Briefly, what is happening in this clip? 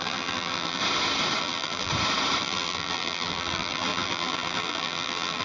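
Gas brazing torch burning with a steady hiss, heating a brazed copper pipe joint on an air conditioner's outdoor unit so the pipe can be pulled off with pliers.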